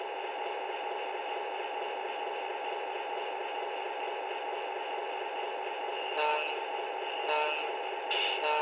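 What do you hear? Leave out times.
Sound decoder of an HO-scale Fairbanks-Morse Train Master model playing a steady diesel engine sound through the locomotive's small, tinny speaker.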